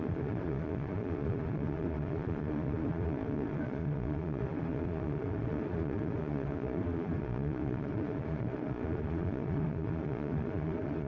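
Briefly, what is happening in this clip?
Airliner cabin noise in cruise: the steady low rumble of the jet engines and rushing air, with a faint steady hum tone riding on top.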